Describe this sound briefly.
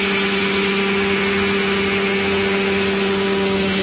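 Mosquito XE ultralight helicopter's two-stroke engine and rotors running loud and steady in a low hover.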